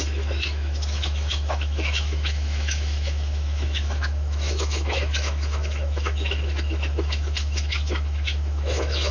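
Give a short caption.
Mukbang eating sounds from noodles in soup.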